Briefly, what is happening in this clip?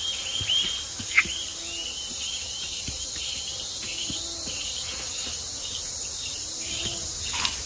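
Tropical forest ambience: a steady high insect drone.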